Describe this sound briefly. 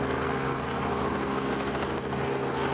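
Robinson R44 helicopter in a low hover close by, its rotors and piston engine running steadily.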